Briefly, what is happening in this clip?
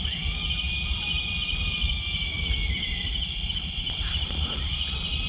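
Steady chorus of night insects and crickets.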